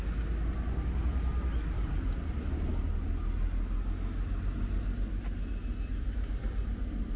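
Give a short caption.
City bus running close by, a steady low rumble.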